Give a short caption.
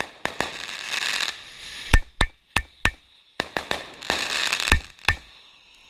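A firework cake firing.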